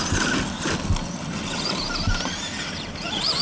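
Electric RC truck motor whining, its pitch rising and falling as the throttle changes. A few short thumps come in the first half, over a rushing noise.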